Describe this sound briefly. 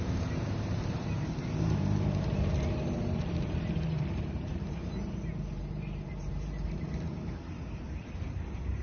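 Steady engine and road rumble of a moving road vehicle, heard from inside it.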